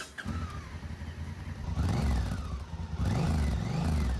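Yamaha XT250's single-cylinder four-stroke engine accelerating away, revving up and dropping back twice, then fading near the end.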